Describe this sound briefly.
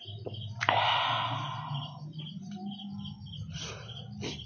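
Mouth sounds of a person eating instant noodles.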